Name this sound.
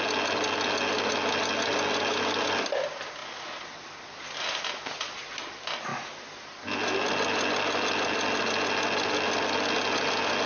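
sewing machine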